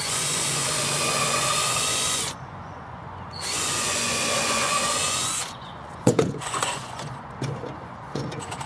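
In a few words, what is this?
drill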